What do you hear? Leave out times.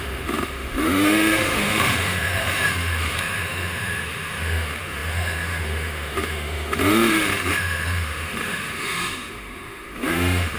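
Off-road vehicle engine running along a trail.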